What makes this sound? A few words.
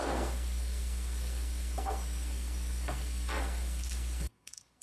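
gun handling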